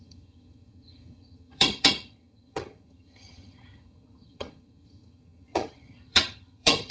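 About eight sharp knocks at irregular intervals, the loudest a close pair about one and a half seconds in and another cluster near the end, over a steady low hum.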